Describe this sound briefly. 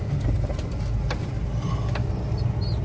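Steady low rumble of a vehicle's engine and road noise heard inside the cab as it moves slowly.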